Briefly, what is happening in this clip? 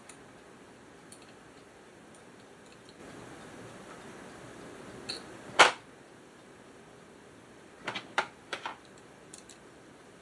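Small metal parts of a record-changer motor clicking and clacking as they are handled and fitted back together by hand.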